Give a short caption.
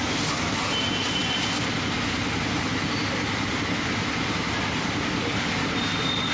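High-pressure washer spray gun hissing steadily as it jets foam and water onto a car body, with a steady low hum underneath.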